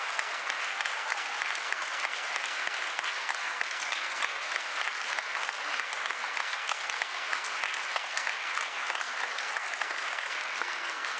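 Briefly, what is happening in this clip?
Audience applauding steadily.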